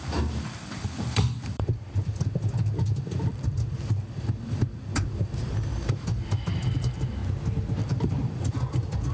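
Handling noise on a lectern microphone: a sharp click about one and a half seconds in, then a steady low rumble with scattered small clicks and taps.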